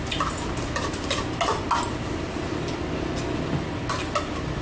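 Plastic fork clicking and scraping on a plate while eating: a handful of short light clicks, the loudest pair a little under two seconds in, over a steady low background hum.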